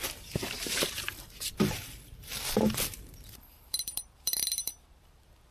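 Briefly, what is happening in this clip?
Dead wood being broken and pulled from undergrowth: a series of sharp, loud cracks of snapping branches, with rustling and crunching of twigs and leaves in between.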